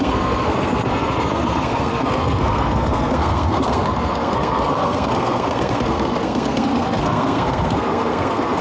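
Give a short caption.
Steady rolling noise of a 7.5-inch gauge live steam train's cars running along the rails, heard from aboard a riding car, with a few light clicks.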